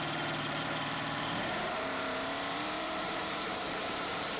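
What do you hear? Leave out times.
Two drag-race engines, a Chevy S10 drag truck and a Firebird, running on the starting line.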